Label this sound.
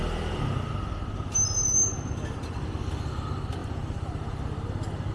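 traffic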